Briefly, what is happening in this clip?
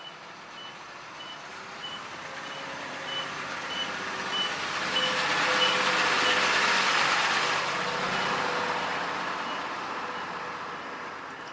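Box delivery truck reversing.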